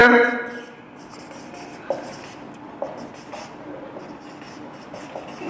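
Marker pen writing on a whiteboard: faint, separate short strokes as letters are drawn.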